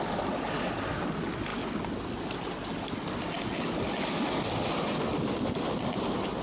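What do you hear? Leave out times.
Sea waves washing on the shore, rising and falling, with wind on the microphone and a few sharp knocks.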